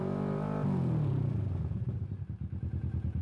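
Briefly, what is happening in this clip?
2017 Kawasaki Vulcan S 650's parallel-twin engine breathing through a cheap $50 aftermarket exhaust, idling in neutral.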